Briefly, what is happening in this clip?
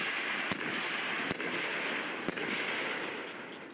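Ground firework fountains spraying sparks.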